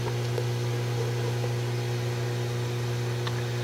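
Steady electrical mains hum, a low buzzing tone with several higher overtones, with a couple of faint clicks.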